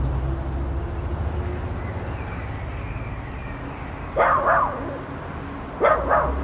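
A dog barks two short double barks, about a second and a half apart, over a steady low background.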